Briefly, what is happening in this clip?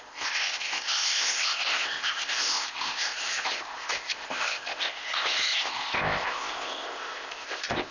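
Hockey skate blades scraping and carving across rink ice in long strokes, with sharp clacks of a hockey stick on pucks and ice.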